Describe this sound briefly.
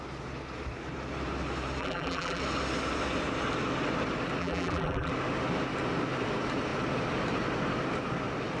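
Heritage diesel locomotives idling at a standstill.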